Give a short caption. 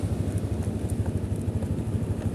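Motorcycle engine running steadily with an even, low pulse.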